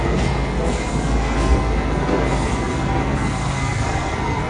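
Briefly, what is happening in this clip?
New York City Subway R68-series train rolling through the station and coming to a stop, with a steady rumble of wheels on the rails, wheel squeal and a thin steady high tone.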